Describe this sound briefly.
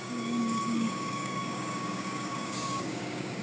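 Automatic car wash machinery running, heard from inside a car: a steady whirring hum of motors and swinging cloth strips with spattering spray.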